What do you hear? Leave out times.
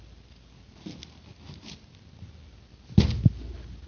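A box and its packaging being handled during an unboxing: short rustles and a few knocks.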